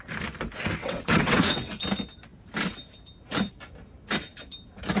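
Metal knocks and rattles from a freestanding home gymnastics bar as a child grabs and swings up onto it: several short clanks, the loudest about one and a half seconds in, some followed by a faint brief ring.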